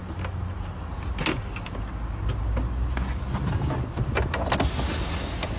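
Low, steady rumble of a car heard from inside its cabin, with one sharp click about one and a half seconds in and a few softer clicks later on.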